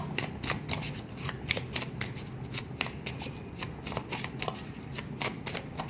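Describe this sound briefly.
A deck of rainbow-edged oracle cards being shuffled by hand.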